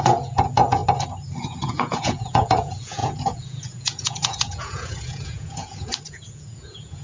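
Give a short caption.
Fingers rubbing and pressing on a slime-filled rubber balloon, making many small clicks and squeaks.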